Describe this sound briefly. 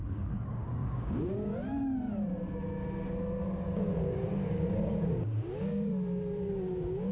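FPV racing quadcopter's brushless motors and propellers whining, the pitch swooping up and down with the throttle.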